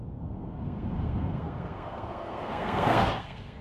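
A vehicle passing close by: tyre and wind rush builds, peaks sharply about three seconds in, then dies away.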